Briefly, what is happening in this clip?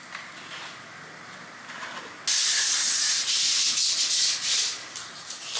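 A few brief swishes and rustles.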